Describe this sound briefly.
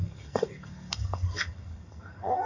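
Domestic cats scuffling, with scattered light taps and scrapes.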